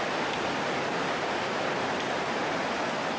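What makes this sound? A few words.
river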